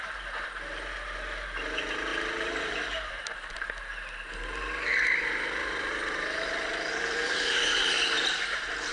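Onboard sound of a rental go-kart lapping: its motor climbs in pitch twice as it accelerates out of the corners, over a steady hiss, with a short louder burst about halfway through.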